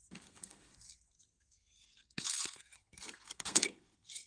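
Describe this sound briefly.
Slime and clay being squeezed and pressed by hand.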